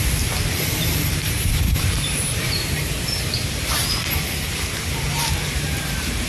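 Outdoor ambience: a steady low rumble with a bump about one and a half seconds in, a few faint clicks, and several short, faint, high chirps of small birds.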